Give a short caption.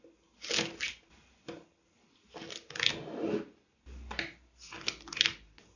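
Small neodymium magnetic balls clicking and rattling in irregular bursts as slabs of them are handled, pressed together and snapped into place by hand.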